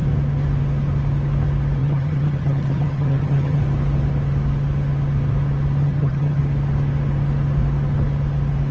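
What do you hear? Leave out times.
Engine and tyre noise of a car cruising at steady speed, heard from inside the cabin: a constant low hum over an even road rush.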